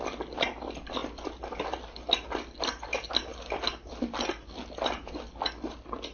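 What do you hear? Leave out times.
Close-miked wet chewing and lip-smacking of two people eating soft seasoned fried snacks with dipping sauce.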